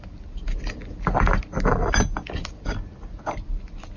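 Light clinks, knocks and handling noises as the cast aluminium cover of an ATV water pump is picked up and fitted onto the pump body, with a sharp click about two seconds in.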